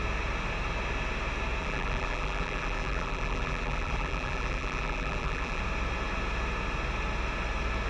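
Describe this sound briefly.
Helicopter cabin noise in steady cruise: a low rotor rumble under a turbine whine made of several steady high tones, unchanging throughout.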